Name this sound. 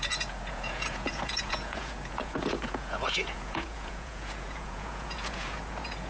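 knocking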